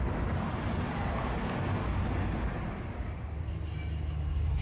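Street traffic: a steady low rumble of passing cars, with one sharp click near the end.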